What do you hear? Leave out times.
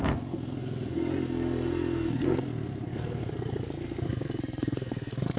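Kawasaki KLX110 pit bike with a 143 cc big-bore kit, its single-cylinder four-stroke engine being ridden hard, revving up and down through the gears.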